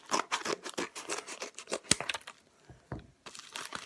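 Scissors snipping through a paper mailer envelope in a quick, irregular run of cuts, then a short pause and more crackly paper sounds near the end as it is opened.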